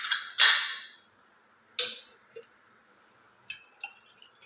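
Stainless steel spoon and strainer clinking against a stainless steel bowl: a few sharp metallic clinks with a short ring in the first two seconds, then faint clicks near the end.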